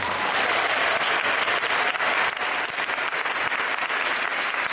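Audience applauding, dense and steady, as the string orchestra's last note dies away at the very start.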